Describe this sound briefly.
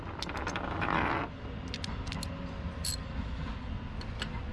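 Ratchet wrench clicking in short runs, with metal tools clinking, as spark plugs are worked out of an outboard motor's cylinder head, over a steady low rumble.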